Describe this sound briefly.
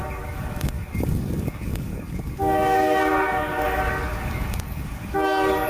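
CSX freight train passing: the locomotive's air horn sounds the grade-crossing signal of two long blasts, one short and one long.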